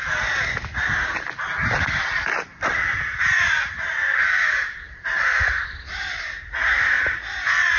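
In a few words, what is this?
crow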